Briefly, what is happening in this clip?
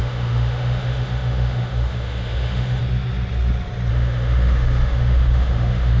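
Ferguson TE20-based articulated four-wheel-drive tractor's four-cylinder engine running steadily under load as it pulls a disc cultivator through the soil.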